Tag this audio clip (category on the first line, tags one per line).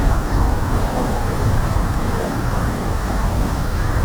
Soundscapes > Nature
alice-holt-forest
artistic-intervention
Dendrophone
nature